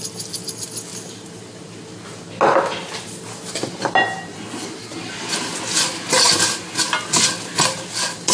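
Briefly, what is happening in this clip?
Kitchen utensils tapping and clinking against a pan and containers while oil, salt and pepper are added to chopped herbs.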